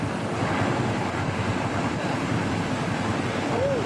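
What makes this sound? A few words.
wind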